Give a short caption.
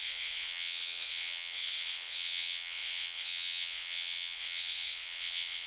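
Chorus of night insects: a steady high-pitched chorus that pulses faintly, laid over the render as ambient night sound.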